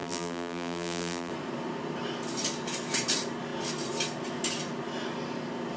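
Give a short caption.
Shower curtain hooks clicking and clinking against the shower rod as the curtain is handled, in two clusters of quick clicks.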